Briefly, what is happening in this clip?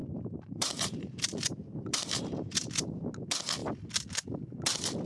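A Mossberg Maverick 88 12-gauge pump-action shotgun fired again and again, the pump worked between shots to eject spent shells.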